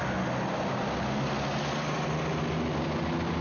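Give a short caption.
Busy multi-lane urban road traffic.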